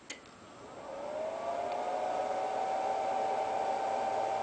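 A click as power is switched on, then a variable-frequency drive's cooling fan spinning up: a rising whine that levels off into a steady whir.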